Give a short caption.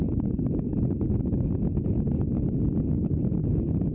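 Steady low wind rumble on the microphone of a camera riding on a moving motorcycle at road speed, with the motorcycle running under it.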